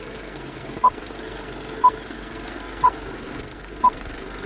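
Film-leader countdown beeps: a short high beep once a second, five in all, over a steady background hiss.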